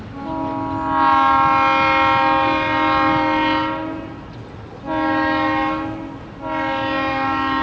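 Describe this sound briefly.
A Portland & Western locomotive's multi-note air horn sounds four blasts.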